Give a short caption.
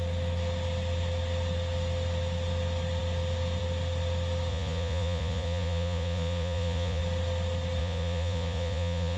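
WARSM-DP5000L computer beam panel saw running in automatic mode on 18 mm particleboard: a loud, steady machine drone with a steady high tone over it.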